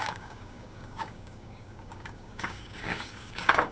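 Pages of a picture book being turned: short paper rustles and handling scuffs, a few at first and a louder cluster near the end.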